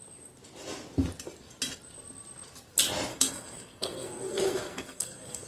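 Fingers mixing rice and fish curry on a stainless steel plate: scrapes and taps against the metal, with one sharp knock about one and a half seconds in and a louder run of scraping in the middle.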